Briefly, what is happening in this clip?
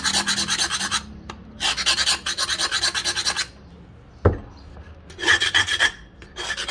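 A knife blade scraping rusty crust off an old cast-iron pot. It starts as quick, separate strokes, becomes a long, nearly continuous scrape.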